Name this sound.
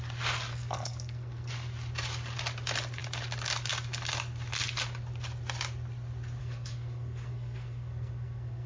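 plastic packet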